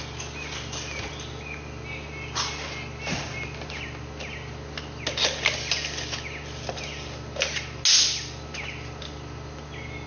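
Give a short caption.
Rolled welded-wire hardware cloth being handled on a concrete floor: scattered light clinks and rustles of the wire mesh as it is unrolled and measured.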